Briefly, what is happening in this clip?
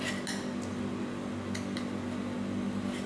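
A utensil clinking and scraping against the inside of a metal cup in about ten irregular, sharp clinks, over a steady low hum.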